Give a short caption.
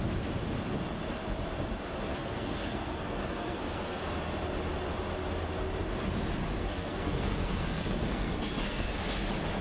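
Inside a Toronto subway car (Bombardier T1) under way: a steady loud rumble of wheels on rail with occasional clicks.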